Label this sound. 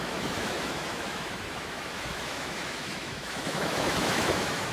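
waves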